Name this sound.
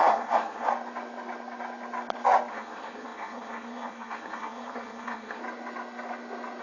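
model locomotive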